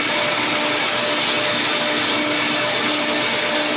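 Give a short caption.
Multi-spindle deep-hole gun drilling machine running while drilling gun barrels: a steady whir and hiss with a few fixed tones and a low hum that throbs regularly.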